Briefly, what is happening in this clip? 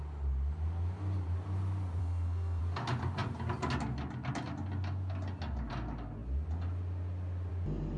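Weidemann compact loader's engine running under load, rising and falling as the loader works.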